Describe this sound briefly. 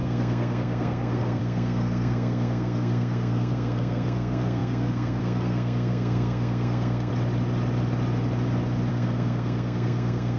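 Vehicle engine running steadily as it drives slowly over grass: an even low drone with no change in pitch.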